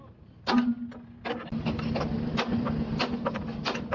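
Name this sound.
hammer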